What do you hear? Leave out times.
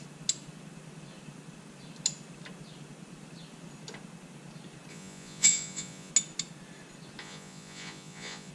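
Metal clicks and clinks of a ratchet and spindle-nut socket working the spindle nut loose on a truck's front wheel hub. The clicks come in short clusters.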